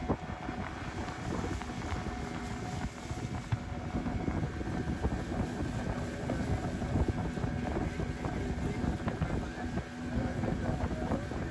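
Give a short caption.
Small motorboat's engine running steadily under way, with heavy wind noise on the microphone.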